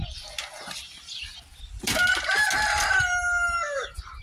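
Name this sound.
rooster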